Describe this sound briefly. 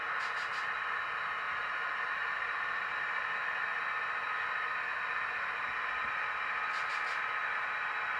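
Steady hiss with a few faint clicks.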